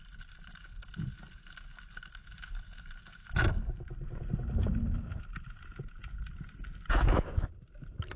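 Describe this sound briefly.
Underwater sound heard through a diver's action camera.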